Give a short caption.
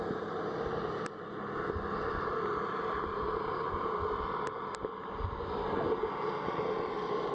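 Muffled underwater sound picked up by a submerged camera: a steady rush of water with a low drone through it, and a few sharp clicks.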